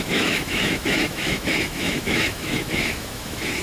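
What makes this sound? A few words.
footsteps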